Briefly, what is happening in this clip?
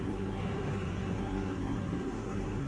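Compact loader tractor's engine running steadily.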